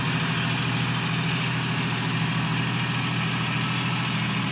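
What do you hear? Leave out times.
John Deere 5310 tractor's three-cylinder diesel engine running steadily under load while driving a rotavator through soil.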